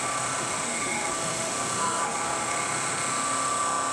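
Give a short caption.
CNC milling machine spindle running at high speed while a small end mill cuts a 52100 tool steel coin die.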